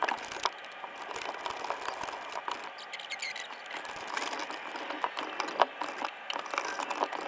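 Small washers and nuts being handled and fitted onto the mounting screws inside a plastic kayak hull: irregular light clicks, taps and scrapes.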